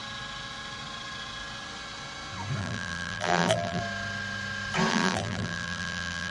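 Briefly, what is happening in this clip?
Small CNC vertical mill peck drilling a metal fixture plate: the spindle runs with a steady whine and hum.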